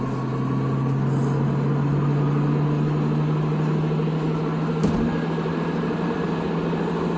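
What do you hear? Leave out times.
Car engine droning at highway speed over steady road and tyre rumble, heard from inside the cabin.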